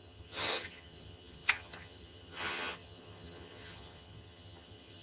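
Crickets trilling steadily in a high, even tone. Two short soft puffs of noise and a single sharp click are heard over it.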